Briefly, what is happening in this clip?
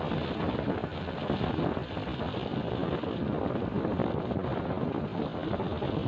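Motorcycle riding along on the road: wind buffeting the microphone over the running engine, a steady, even rush of noise.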